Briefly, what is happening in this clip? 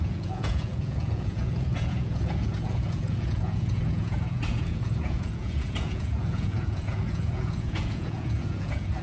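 Old stationary engines running.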